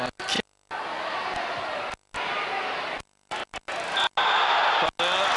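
Football stadium crowd noise that swells into loud cheering about four seconds in, as at a goal. The soundtrack drops out to silence several times, a fault of the worn recording.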